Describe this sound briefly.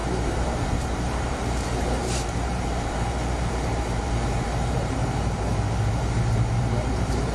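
Steady background hum and hiss of machinery, even in level throughout, with a few faint clicks of small parts being handled.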